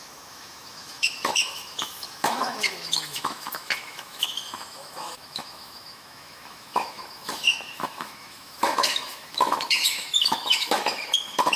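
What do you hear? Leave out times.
Tennis balls struck by rackets and bouncing on a hard court during doubles rallies: clusters of quick sharp pops, with short lulls between points.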